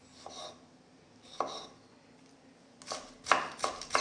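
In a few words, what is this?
knife chopping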